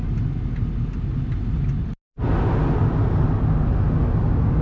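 Steady road and engine noise inside a dually pickup truck's cab while it drives on the highway. The sound drops out completely for a moment a little over one and a half seconds in, then returns at the same level.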